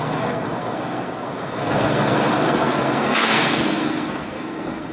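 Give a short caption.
A vehicle's engine running steadily.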